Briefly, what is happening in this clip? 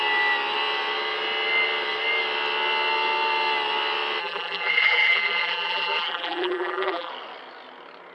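Harbor Freight angle grinder with a buffing wheel running steadily as it polishes an aluminum wheel rim.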